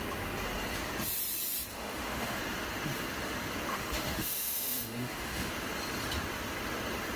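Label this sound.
filling machine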